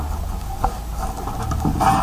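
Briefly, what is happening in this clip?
Wheeled excavator's diesel engine running low and steady.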